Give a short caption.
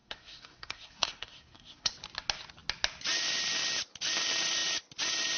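Cordless power ratchet spinning out the rocker arm bolts on a Ford 351 Windsor cylinder head.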